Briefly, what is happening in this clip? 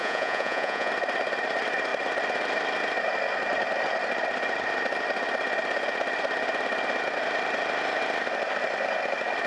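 A vehicle's engine running steadily while it drives along, with road noise and a steady high whine over the drone, heard from on board.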